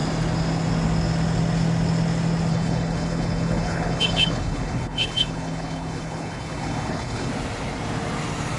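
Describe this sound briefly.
Tata 916 bus's 3.3-litre four-cylinder diesel engine running while the bus drives along, heard from inside the driver's cab.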